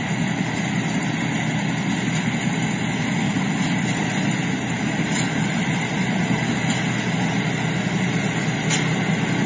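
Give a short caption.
Rice combine harvester's engine and threshing machinery running steadily as it cuts rice, growing gradually louder as it comes closer.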